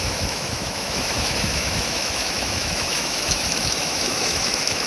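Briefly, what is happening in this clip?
Swollen pond-overflow stream in spate, rushing and churning over rocks as a steady wash of white water.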